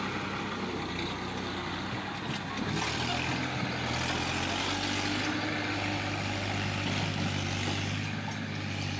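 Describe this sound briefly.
Massey Ferguson 1035 DI tractor's three-cylinder diesel engine running steadily while the tractor pulls a loaded trolley.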